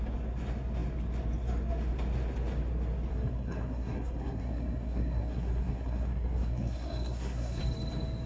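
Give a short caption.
CTA 'L' elevated train running over steel elevated track with a steady low rumble and a constant hum.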